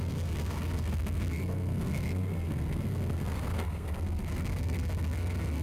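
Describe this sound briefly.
Off-road 4x4 engine revving hard, very loud, its pitch climbing and dropping repeatedly.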